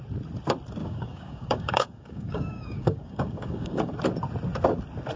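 Irregular knocks and clatters on a small fishing boat as a freshly caught fish and the tackle are handled, over a steady low rumble. A brief wavering squeak sounds about two and a half seconds in.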